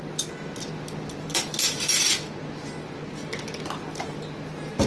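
A steel measuring spoon clinking against dishware: a light click, then a cluster of sharp metallic clinks about two seconds in. A single dull knock comes near the end, over a faint steady hum.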